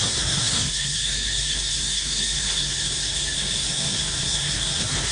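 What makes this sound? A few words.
vehicle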